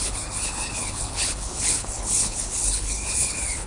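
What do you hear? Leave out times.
Carbon fishing pole being shipped back through the hands as a hooked roach is brought in.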